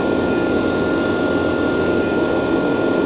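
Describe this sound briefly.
Makisel Smart-350 mini inverter welder switched on but not welding, its cooling fan running with a steady whir and a steady high whine over it.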